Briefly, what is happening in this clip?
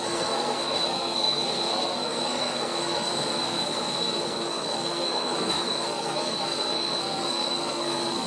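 Plastic blown film extrusion line running: a steady rush of machine and air noise with a high, steady whine over it.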